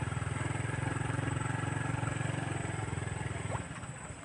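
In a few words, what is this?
engine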